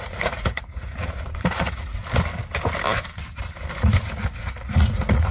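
A cardboard snack-bar box being opened and handled: irregular crackling, clicks and rustling, with a couple of dull thumps.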